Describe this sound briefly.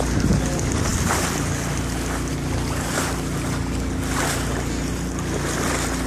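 Wind buffeting the microphone and the wash of choppy water against a moving boat, with irregular gusts or splashes and a steady low hum underneath.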